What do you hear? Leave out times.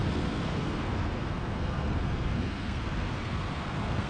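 Ocean surf breaking and washing over a rocky, pebbly shore, a continuous rush of waves with wind on the microphone.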